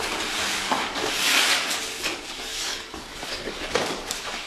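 Cardboard packaging of flat-packed kitchen cabinet panels scraping and rustling as it is handled, in uneven swells, with a couple of sharp knocks near the end.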